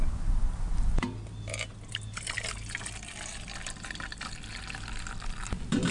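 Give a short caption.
Water poured from a stainless steel camp pot into a titanium mug, a thin stream trickling and filling the mug.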